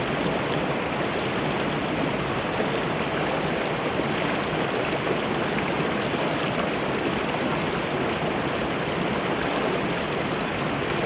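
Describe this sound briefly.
Shallow rocky river flowing and splashing over boulders in small rapids: a steady, even rushing of water.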